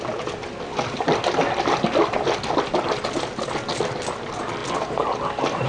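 Water being poured into cranberry juice to water it down, an irregular splashing pour.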